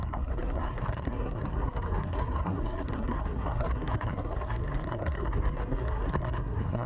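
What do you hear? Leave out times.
Go-kart engine running at racing speed, heard on board the kart: a loud, steady drone.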